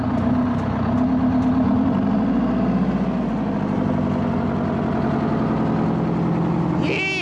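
Big Walter RDUL truck engine running loud and steady, its pitch dipping and recovering about one and a half to two and a half seconds in. It is running on seven cylinders because the fuel lines to one injector were left off. A whooping shout near the end.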